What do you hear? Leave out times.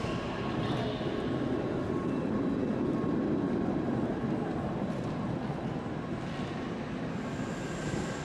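Train noise in a railway station.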